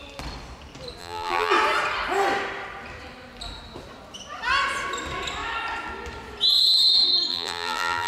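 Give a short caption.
Handball game in a large sports hall: the ball bouncing on the court floor and players shouting.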